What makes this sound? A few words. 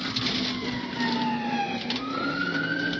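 police siren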